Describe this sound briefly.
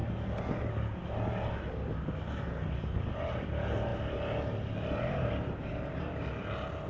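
Engines of offshore racing powerboats droning steadily across the water.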